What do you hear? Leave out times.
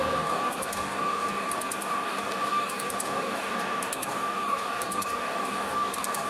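Laser welding machine running with a steady high whine over a low hum, with groups of faint rapid ticks.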